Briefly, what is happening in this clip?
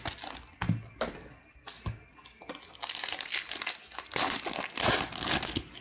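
Trading-card pack wrappers of 2014 Panini Prestige football being torn open and crinkled by hand, with cards handled and set down. Irregular bursts of crackling and tearing come and go throughout.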